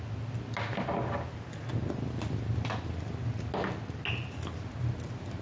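A few faint, sharp clicks and taps from an African grey parrot's beak on a mirror and soft plastic toys, with one short high squeak about four seconds in.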